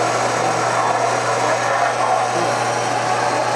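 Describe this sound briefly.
O-gauge model trains running on the layout: a steady rolling rumble of wheels on the track.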